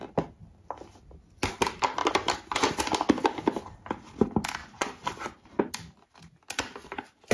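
Steel scissors snipping and crunching through a thin plastic cup to make drainage holes: a run of short, sharp clicks and crackles, with a louder knock near the end as the scissors are put down.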